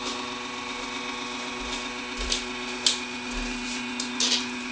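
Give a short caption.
Stepper motor of a camera pan-tilt robot turning the tilt axis through a worm gear, stepping at a steady rate: a steady whine at a constant pitch.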